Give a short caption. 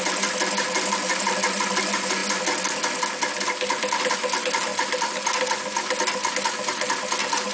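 Elna 31C Special sewing machine running, its needle stitching a zigzag through two layers of polyester webbing with a steady, fast rhythmic clatter.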